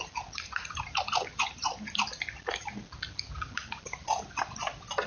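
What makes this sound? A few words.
raccoon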